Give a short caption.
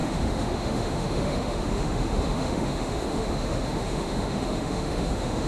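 Insects chirping in a steady, rapidly pulsing trill over a broad background noise.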